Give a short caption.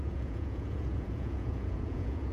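Steady low rumble of road and engine noise heard from inside a moving pickup truck's cabin.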